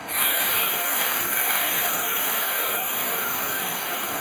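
Loud, steady hiss of pressure venting from the standing steam-hauled train. It starts suddenly just after the start and slowly eases off.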